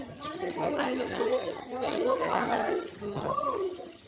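Many voices talking at once: a group of children and adults chattering, with no single voice standing out.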